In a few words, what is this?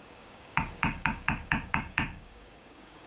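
leather stamping tool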